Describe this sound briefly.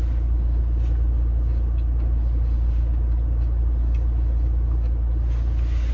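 Steady low rumble in a car's cabin while it sits still.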